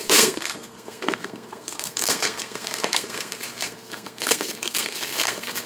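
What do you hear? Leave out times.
Packaging crinkling and rustling as it is handled close to the microphone: a long run of irregular sharp crackles with short pauses, over a faint steady hum.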